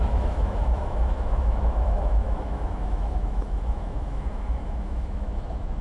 enregistré prés de lautoroute A10